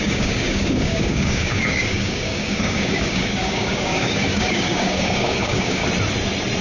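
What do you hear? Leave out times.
Wagons of a long container freight train rolling past at close range: a continuous rumble of steel wheels on the rails, with clicking as the wheelsets run over rail joints.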